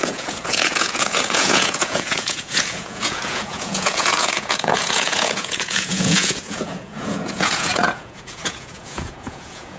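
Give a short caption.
Crinkling and rustling of foil-faced bubble-wrap packing as sailplane parts are handled and pulled out of a packed crate, with bits of tearing. It goes on busily with many small crackles.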